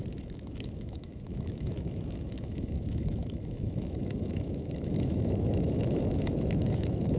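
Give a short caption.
Wind rushing and buffeting over the microphone of a camera carried by a skier going downhill through deep powder, growing steadily louder as speed builds.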